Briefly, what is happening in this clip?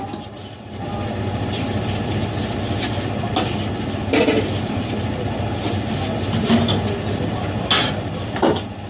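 Kitchen cooking sounds: scattered clinks and knocks of utensils against pots and a wok.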